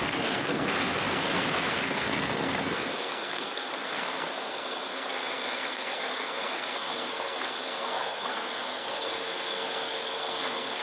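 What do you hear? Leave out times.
Storch STOL aircraft's engine and propeller running steadily in flight, under heavy wind rush over a camera mounted outside on the wing strut.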